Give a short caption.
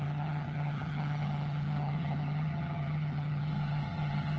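Kubota tractor's diesel engine running steadily while it pulls a rotary tiller through a field.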